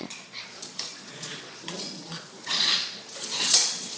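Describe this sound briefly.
A puppy and a larger dog play-fighting on a tile floor: scuffling and clicking of paws and claws on the tiles, mixed with small dog vocal noises.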